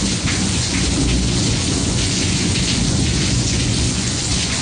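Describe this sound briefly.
Steady heavy rain hissing, with low rolling thunder rumbling and swelling underneath.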